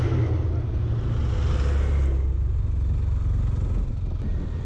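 A motor vehicle under way: a steady low engine drone with a rushing noise of wind and road over it.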